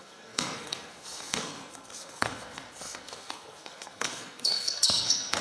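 Basketball bouncing on a gym floor, about one bounce a second, with sneakers squeaking on the court near the end.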